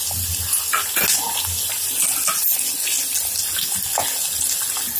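Chopped onions and green chillies frying in oil in a pot over high flame, a soft steady sizzle, with a few clicks of a steel spoon against the pot, the loudest about a second in.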